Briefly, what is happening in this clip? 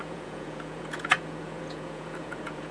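Light clicks and taps of a small screwdriver on a 3D-printed plastic camera case as it is worked and handled.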